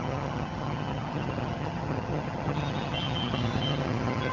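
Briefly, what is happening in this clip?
Steady road-traffic rumble from cars driving through fog.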